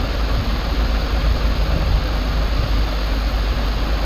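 Steady low hum with even hiss, the recording's background noise, with no distinct events.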